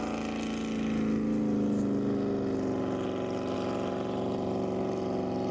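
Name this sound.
jet boat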